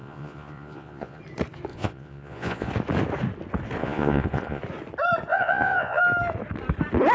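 Rooster crowing once, loud, about four and a half seconds in: one long crow held in several steady pitched segments, with a shorter rising-and-falling call just after it. Before the crow there are scattered knocks and rustling.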